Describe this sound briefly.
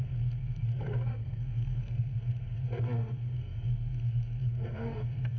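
Inside a car driving on a wet highway: a steady low drone of engine and tyres on the wet road.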